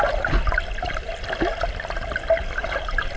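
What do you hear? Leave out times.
Steady rushing water, heard in several edited stretches of different loudness.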